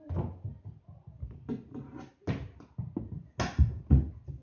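Hockey stick and ball knocking on the floor during stickhandling practice: a quick, uneven run of knocks and thumps, loudest near the end.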